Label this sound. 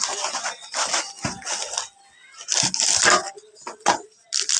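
packaging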